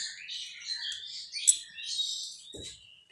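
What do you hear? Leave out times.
Small birds chirping in a quick, busy run of short high calls.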